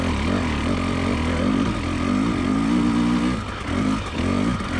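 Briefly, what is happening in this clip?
Enduro motorcycle engine under way, revving up and falling back again and again as the throttle opens and closes.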